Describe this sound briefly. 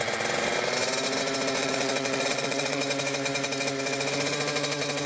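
Youth two-stroke motocross bike's engine running at a steady note.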